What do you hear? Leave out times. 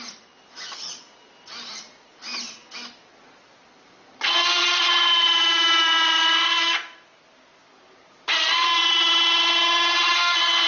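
Electric retractable nose landing gear of a radio-controlled Piper Twin Comanche model being cycled.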